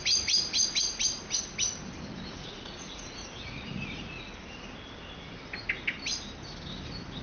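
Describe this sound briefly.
Songbirds calling in the background over a low hiss.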